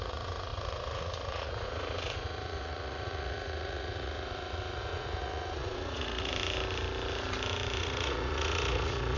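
Handheld percussion massage gun running, its head hammering rapidly against the upper back as a steady low buzz. It grows a little louder and harsher about two thirds of the way through.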